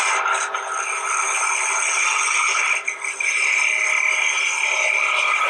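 Skew chisel cutting a spinning wooden spindle on a wood lathe: a steady scraping, shaving sound as the edge peels off shavings, with a brief break a little past halfway.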